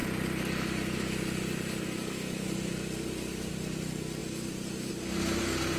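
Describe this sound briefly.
A California Trimmer 20-inch seven-blade reel mower mowing without a grass catcher, its Honda GX120 single-cylinder four-stroke engine running at a steady speed. It grows louder and fainter in turns as the mower moves nearer and farther.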